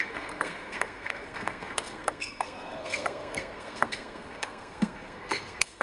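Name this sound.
table tennis ball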